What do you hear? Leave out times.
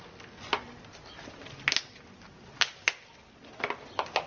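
Irregular crunching knocks and scrapes of a plant pot and dry soil being handled by hand, some coming in quick clusters.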